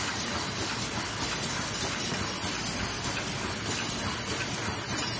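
Eraser packing machine running at speed: a steady mechanical clatter of regular clicks over a constant hiss.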